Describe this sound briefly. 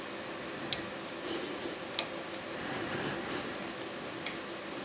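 Small sharp metallic clicks from a hook pick working the pin tumblers of a Dom IX-6 KG euro cylinder held under tension, coming at irregular moments.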